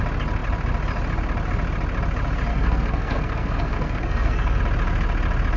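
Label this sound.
vehicle engine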